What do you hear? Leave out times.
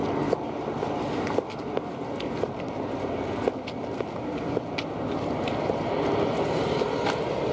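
Camcorder handling noise: a steady rustling rumble with scattered sharp clicks and knocks as the camera is carried about, pointing at the pavement.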